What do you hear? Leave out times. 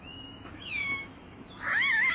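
Recorded killer whale (orca) calls.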